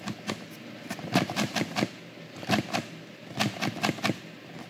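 Sharp plastic clicks and light knocks from a hand handling a John Deere EDL v2 diagnostic adapter and its plugged-in connector. They come irregularly, some in quick runs of three or four.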